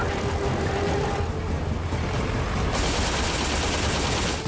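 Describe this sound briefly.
Propeller fighter plane's engine running, mixed with rapid gunfire, as in an aerial battle.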